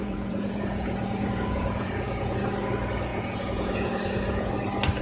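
Turntable motor running with a steady low hum and a faint whir, with a sharp click shortly before the end.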